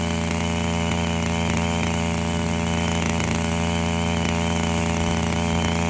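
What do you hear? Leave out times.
Septic vacuum truck's pump and engine running steadily while the suction hose draws sludge out of an aerobic septic tank: a loud, even drone.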